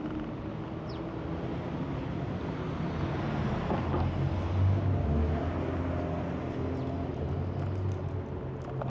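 City street traffic: a motor vehicle engine running steadily in the street. Two sharp knocks come about three and a half seconds in.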